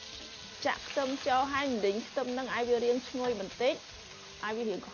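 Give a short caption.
Chopped shallots sizzling in hot oil in a wok while a wooden spatula stirs them, a steady frying hiss as they start to soften.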